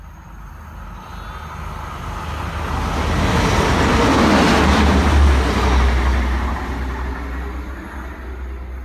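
Diesel multiple-unit passenger train passing: its rumble and rail noise swell to a peak about four and a half seconds in, then fade as it goes by, leaving a low engine drone.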